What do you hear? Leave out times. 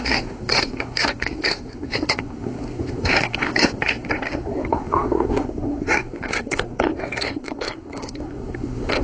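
Short, irregular wet sucking and scraping sounds as liquid is suctioned from a newborn puppy's airway with a tube aspirator, over a steady low hum.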